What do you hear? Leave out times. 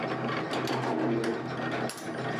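Power press running with a steady motor hum and sharp metal knocks as parts are punched.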